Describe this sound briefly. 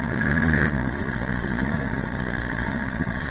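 Motorcycle engine running under way with wind rush on an onboard camera microphone.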